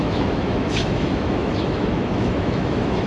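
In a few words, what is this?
tennis racket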